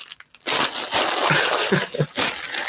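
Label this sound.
plastic bag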